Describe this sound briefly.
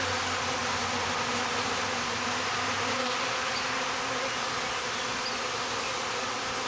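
Honey bees buzzing around the entrance of a wooden hive: a steady hum of many wings, with a few brief louder buzzes. It is a newly hived colony settling in, bees flying in and out of the entrance.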